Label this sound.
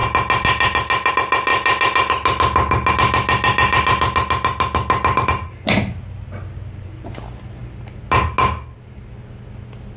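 hammer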